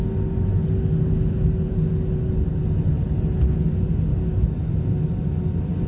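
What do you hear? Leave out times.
Jet engines and airflow heard from inside the cabin of an Airbus A320-family airliner slowing and taxiing after landing: a steady loud drone with a low hum and a constant whining tone.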